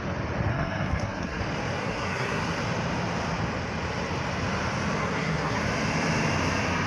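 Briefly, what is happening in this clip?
Diesel engines of fire engines and a city bus driving through an intersection in a slow convoy: a steady low engine drone with tyre and road noise, and no sirens.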